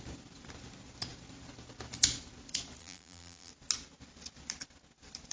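Silver tape being peeled by hand off a hard drive's metal cover: scattered small crackles and clicks, with one louder click about two seconds in.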